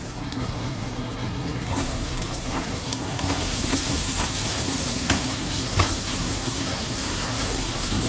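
Chopped onion sizzling as it fries in a non-stick frying pan, the sizzle picking up about one and a half seconds in. A spatula stirring it scrapes and taps against the pan several times, the two loudest taps in the middle.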